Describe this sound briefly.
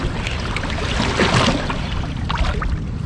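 Wind on the microphone over choppy water, with irregular washes of waves slapping against a fishing boat's hull.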